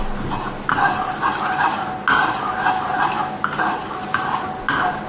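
Wooden spatula stirring and scraping a thick cream sauce around a nonstick wok in repeated strokes, about one a second, with a sharp knock about two seconds in.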